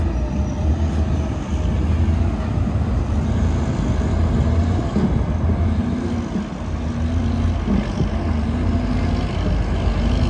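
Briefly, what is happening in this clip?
Road traffic passing close by.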